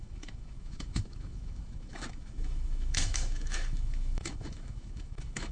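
Plastic LEGO Technic parts clicking and snapping as a pinned subassembly is pressed onto the model by hand: a handful of sharp clicks, with the loudest cluster about three seconds in.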